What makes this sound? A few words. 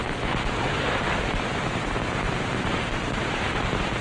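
soundtrack hiss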